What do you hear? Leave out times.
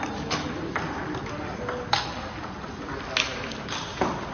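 Table tennis ball clicking against bats and table in an irregular patter.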